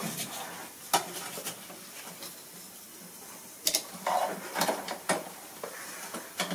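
Irregular clicks and light knocks of hand work on a car engine's wiring harness and connectors, busiest about four to five seconds in.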